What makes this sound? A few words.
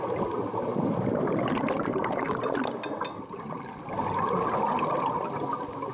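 scuba bubbles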